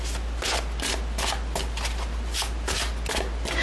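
A deck of tarot cards being shuffled by hand: a run of short, sharp card snaps, about two a second and unevenly spaced.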